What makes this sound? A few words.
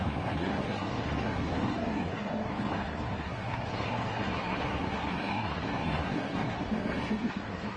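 passing train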